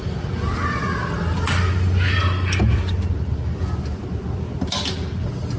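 Two sharp clicks and a dull knock, a couple of seconds apart, over a low steady hum and faint voices.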